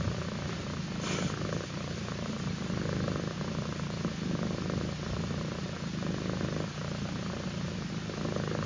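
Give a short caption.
Adult tabby cat purring, faint and steady, while being stroked on a lap.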